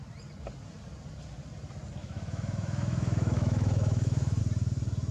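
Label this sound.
vehicle engine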